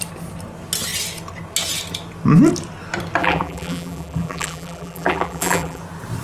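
Table knife, fork and spoon being picked up and laid down on a wooden cutting board beside a china plate: a handful of separate clinks and knocks, the loudest about two seconds in.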